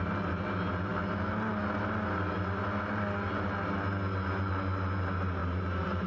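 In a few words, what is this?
drone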